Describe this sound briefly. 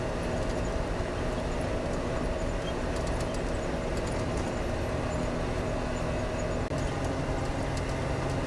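Side-by-side UTV's engine running at a steady pitch while cruising a dirt track, with tyre and wind noise underneath.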